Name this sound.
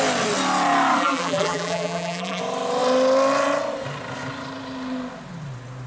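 car engine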